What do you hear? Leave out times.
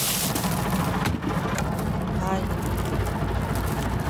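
A small fishing boat's engine idling steadily with a low, even pulse.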